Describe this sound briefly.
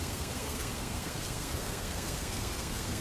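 Steady rain falling.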